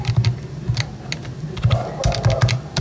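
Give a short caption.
Buttons of a handheld scientific calculator being pressed: a run of faint, light plastic clicks at an uneven pace as numbers are keyed into its equation solver.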